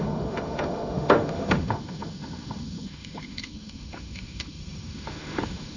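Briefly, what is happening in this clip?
Scattered clicks and knocks of a spinning reel and fishing rod being handled in a metal boat, over a steady high hiss.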